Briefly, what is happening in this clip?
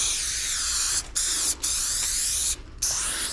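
Aerosol spray-paint can hissing in long sprays, broken by several brief pauses as the nozzle is let go and pressed again.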